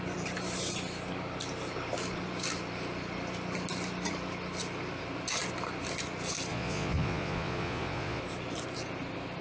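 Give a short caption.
Trading cards being handled by gloved hands: a card in a thin plastic sleeve slid into and out of rigid plastic toploaders. The sound is faint scattered clicks and short scraping swishes.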